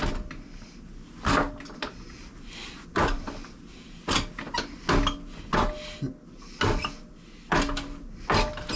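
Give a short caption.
Forearms and hands striking the wooden arms of a four-armed Wing Chun wooden dummy.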